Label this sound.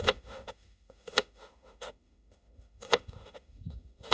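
knife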